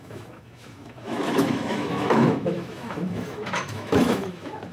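Students settling at classroom desks: rustling and clatter of bags and furniture, with a sharp knock about two seconds in and another near the end.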